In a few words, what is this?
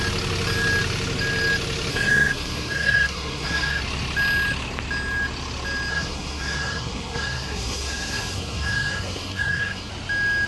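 reversing alarm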